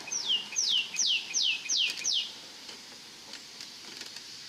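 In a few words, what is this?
bird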